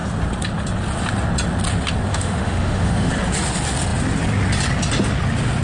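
Steady low rumble of street traffic, with scattered light clicks and rattles of handling at the stall.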